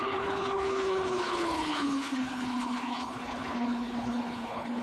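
IndyCar's 2.2-litre twin-turbocharged V6 passing at speed. Its engine note drops in pitch as the car goes by, about one and a half seconds in, then holds a steady lower note as it moves off.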